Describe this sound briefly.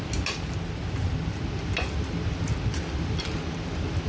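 Chopsticks clicking against a stainless steel bowl while mixing chicken in its marinade.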